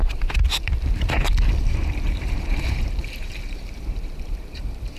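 Wind buffeting the microphone over choppy, sloshing water, with a cluster of sharp splashes and knocks in the first second and a half as a kitesurfer in the water gets his feet into the board.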